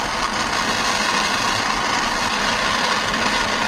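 Handheld gas torch burning with a steady rushing hiss from its lit flame.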